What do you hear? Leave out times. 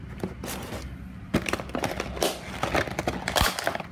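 Plastic blister pack of a diecast toy car crinkling and crackling as it is handled and pulled open by hand, with many sharp clicks and snaps.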